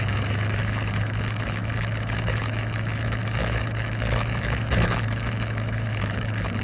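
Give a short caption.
Vehicle engine running while driving.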